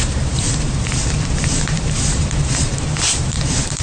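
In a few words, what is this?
skin rubbing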